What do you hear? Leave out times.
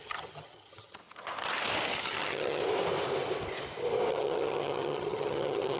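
A sheet of plastic paint protection film being handled against a wet truck bumper.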